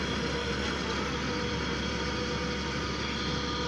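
Wheeled excavator's diesel engine running steadily while it drives a hydraulic earth auger, an even mechanical drone with faint steady tones over it.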